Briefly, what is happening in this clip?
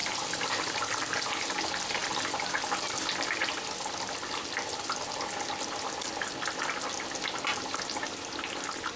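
Egg-omelette curry (dimer omlette jhol) simmering in a kadai over a gas flame: a steady faint sizzle with many small scattered pops.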